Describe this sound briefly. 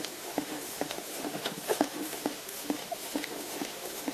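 Mother dog licking and nibbling at her newborn puppy.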